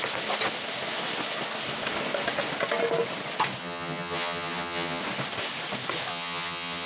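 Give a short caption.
Eggplant and corned beef frying in a steel wok on a gas burner: a steady sizzle with frequent clicks and scrapes of a spatula stirring against the metal pan.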